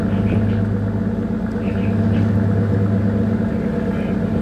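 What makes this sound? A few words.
ship engine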